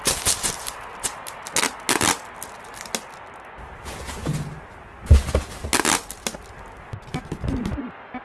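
Irregular crinkling and crackling of plastic sheeting, with a low thump about halfway through.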